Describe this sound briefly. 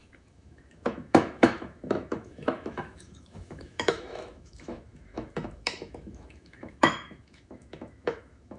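Close-up sounds of two people eating: chewing and mouth noises, frequent short clicks of chopsticks and spoons against ceramic bowls, and a few longer slurps of seaweed soup.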